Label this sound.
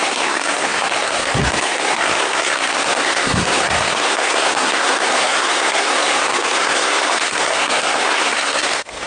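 rain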